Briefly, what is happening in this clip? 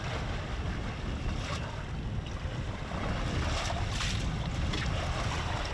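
Wind buffeting the microphone over choppy sea water slapping at a fishing boat, a steady low rushing noise.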